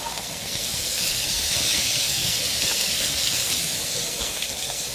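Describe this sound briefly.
Sausages sizzling on a grill grate over a wood fire.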